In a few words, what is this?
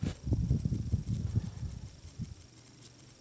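footsteps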